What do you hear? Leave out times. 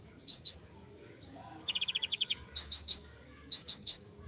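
Copper-throated sunbird (kolibri ninja) singing.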